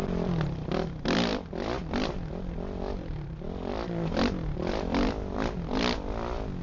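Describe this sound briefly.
Off-road motorcycle engine revving up and down under hard riding over rough dirt, with clattering knocks from the bumpy ground.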